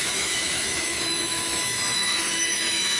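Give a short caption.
Table saw running and cutting through a strip of wood, a steady high whine under the sound of the cut.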